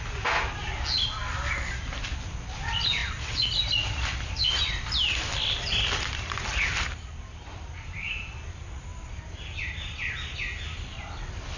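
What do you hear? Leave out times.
Birds chirping and calling in short, falling notes over a steady low outdoor rumble.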